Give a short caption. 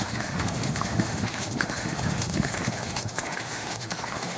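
Garden hose spraying a steady stream of water into a plastic paddling pool, while a dog wades in the pool and bites at the stream.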